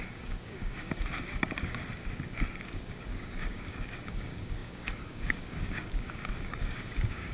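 Skis sliding through deep powder snow, a low, uneven rush with a few faint clicks scattered through it.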